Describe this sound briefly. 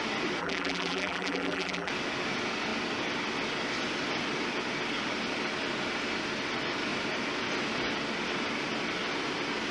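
Steady whir of a 70mm film projector and its film platters running in a cinema projection booth, with fan noise.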